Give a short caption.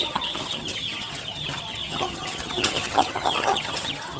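Ducklings peeping constantly, many short, high, downward-sliding calls overlapping.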